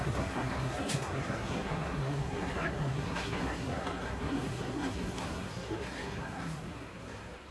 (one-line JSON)
{"title": "Sec., Ankang Rd., Xindian Dist., New Taipei City - In the market entrance", "date": "2012-01-18 17:15:00", "description": "In the market entrance, Traffic Sound\nZoom H4n+ Rode NT4", "latitude": "24.96", "longitude": "121.50", "altitude": "25", "timezone": "Asia/Taipei"}